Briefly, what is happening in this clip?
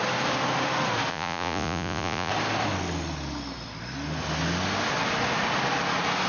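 Mitsubishi Pajero engines revving hard in repeated rising and falling surges as the 4x4s climb a muddy off-road track.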